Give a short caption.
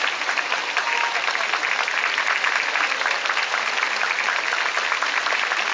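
Large crowd applauding steadily, a dense, unbroken patter of many hands clapping, with a few voices mixed in.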